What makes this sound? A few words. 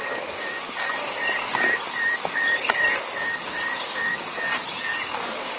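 insect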